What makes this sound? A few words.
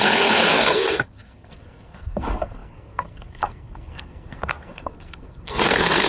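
chainsaw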